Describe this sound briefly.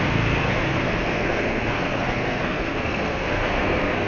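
Steady wind rush over the microphone mixed with road and engine noise from a motorbike being ridden at speed.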